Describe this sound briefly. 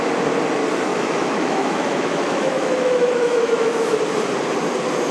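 Madrid Metro train running into the station along the platform and slowing to a stop: a steady rumble of wheels on rails with a whine that slowly falls in pitch.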